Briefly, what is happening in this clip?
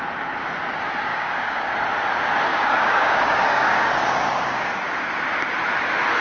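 City street traffic: a steady hum with several vehicles passing close by, swelling and fading.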